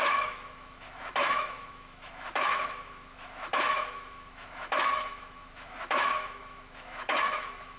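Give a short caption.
Diesel pile hammer on a crane-mounted leader driving a foundation pile.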